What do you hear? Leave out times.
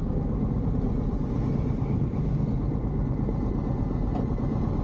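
Indian cruiser motorcycle's engine running steadily while riding along a street, mixed with wind and road noise.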